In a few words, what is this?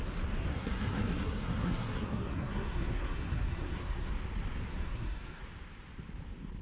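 wind and surf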